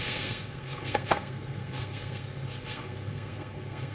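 Salt pouring from a canister's spout into a small plastic measuring spoon: a short, faint hiss of trickling grains, then a few light clicks.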